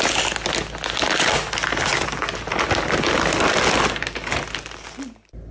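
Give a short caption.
Crinkly packaging being crumpled and rustled by hand.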